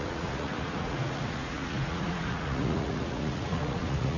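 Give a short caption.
High-pressure water jet spraying onto a truck's bodywork to rinse off dirt loosened by the cleaning chemical: a steady hiss of spray, with a low hum underneath.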